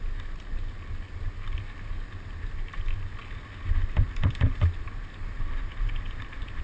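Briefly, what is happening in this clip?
Mountain bike ridden along a dirt woodland trail: a steady low rumble with wind on the microphone. Occasional knocks and rattles come as the bike goes over bumps.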